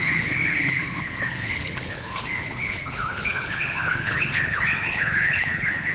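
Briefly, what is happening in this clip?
Birds chirping against outdoor background noise.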